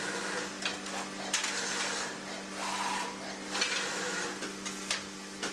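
Filotec CNC scoring machine's panel-centering station at work, moving a printed circuit board panel into position: a steady machine hum, with repeated bursts of hiss about once a second and several sharp clacks.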